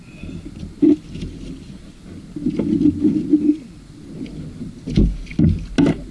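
Knocks and bumps on a kayak's hull as it is jostled by someone handling a rod: a sharp thump about a second in, a scuffling rumble around three seconds, and three loud knocks in quick succession near the end.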